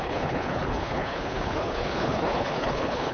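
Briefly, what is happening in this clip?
Steady wash of surf and shallow sea water.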